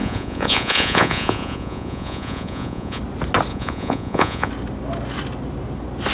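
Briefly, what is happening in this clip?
Handling of a paper index card and pen: short rustles and taps as the card is moved and lifted.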